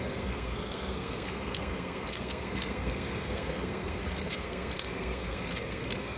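Small sharp plastic clicks, about nine, irregularly spaced, as the roof-mounted Mech Tech weapon on a Transformers Deluxe Class Roadbuster toy car is handled and moved, over a steady background hum.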